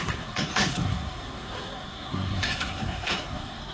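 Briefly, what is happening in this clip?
Scattered sharp metallic clicks and taps of M6 bolts, washers and nuts being fitted by hand to the steel frame of a belt grinder.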